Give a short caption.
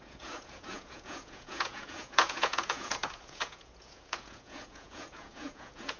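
Folding pruning handsaw (Silky Big Boy 2000) cutting through a fallen tree trunk in repeated rasping strokes, with a few sharper cracks.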